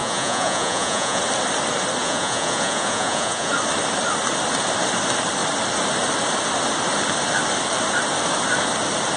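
Fast-flowing muddy floodwater from a breached channel rushing past in a steady, unbroken wash of noise.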